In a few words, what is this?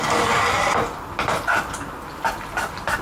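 stirring pasta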